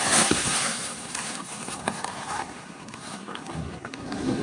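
Thin plastic bag rustling and crinkling, then paper food wrapping being unfolded, as a wrapped packet of rice is opened by hand. The crinkling is loudest at the start.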